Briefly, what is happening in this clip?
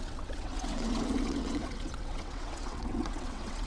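Boat's outboard motor running steadily while trolling, with water churning and splashing at the stern and wind on the microphone.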